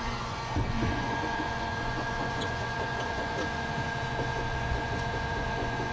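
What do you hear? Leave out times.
A 1500-watt electric heat gun running steadily, its fan blowing a steady whine of hot air over vinyl decals on car paint.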